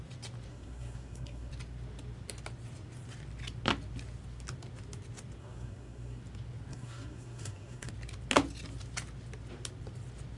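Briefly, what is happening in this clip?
Trading-card packaging being handled and opened.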